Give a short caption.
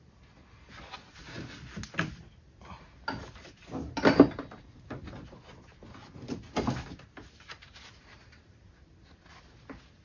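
Scattered clinks, clicks and knocks of hand tools on metal as a wrench works an AC refrigerant line loose from the compressor, with quiet stretches between.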